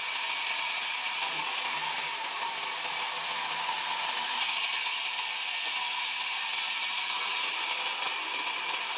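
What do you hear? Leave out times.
Sawmill band saw running and ripping a log lengthwise into planks: a steady hiss of the blade cutting through the wood, with a faint high hum.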